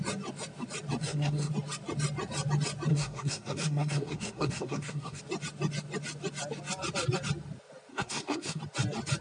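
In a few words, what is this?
hand saw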